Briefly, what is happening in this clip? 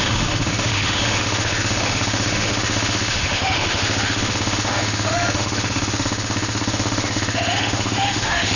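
Suzuki ATV engine running steadily as the quad wades through deep, muddy water.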